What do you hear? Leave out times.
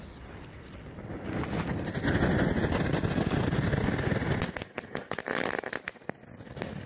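Small category 1 ground firework going off.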